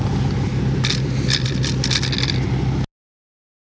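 A car engine idling steadily, with a few light scrapes and clicks about one to two and a half seconds in. The sound cuts off abruptly about three seconds in, leaving silence.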